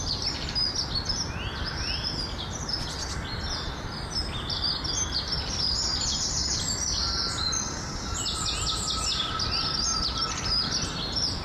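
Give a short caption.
Songbirds singing: phrases of rapid, high-pitched chirps and trills, one after another with short gaps, over a faint steady background hiss.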